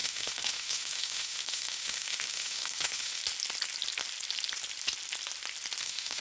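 Food frying: a steady sizzle with many scattered crackles and pops, cutting off abruptly near the end.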